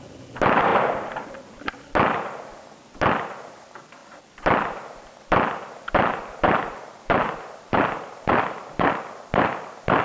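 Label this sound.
pistol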